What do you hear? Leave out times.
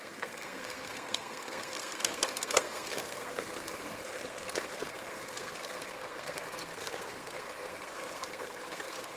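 Steady hiss of light rain and of bicycle tyres rolling on a wet road.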